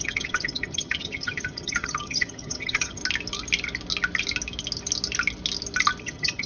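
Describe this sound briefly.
Water from a turtle-tank filter trickling and splashing into the tank: a steady, dense patter of drips with a low hum underneath.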